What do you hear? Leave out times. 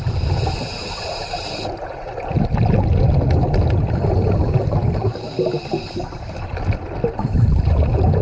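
Scuba regulator breathing heard underwater: a hiss on each inhale alternating with the low rumble of exhaled bubbles, repeated through several breaths.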